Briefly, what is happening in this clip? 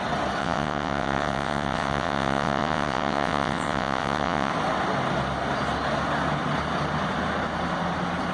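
Fire truck's diesel engine running steadily at low speed as the truck reverses slowly into its station bay.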